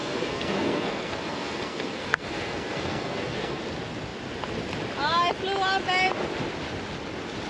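Surf washing against a rock jetty, with wind buffeting the microphone. About four and a half seconds in, a short run of four or five rising, voice-like calls cuts through.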